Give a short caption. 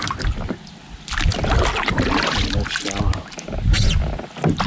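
Double-bladed kayak paddle dipping and pulling through calm water, with drips and small splashes coming and going unevenly.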